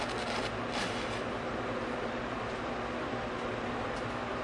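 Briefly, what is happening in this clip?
A steady low hum with several faint held tones.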